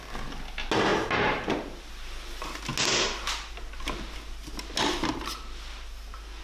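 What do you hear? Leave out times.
Hard plastic clunks and clicks of a blender jug and a food-processor bowl being handled, set down and fitted onto the blender base.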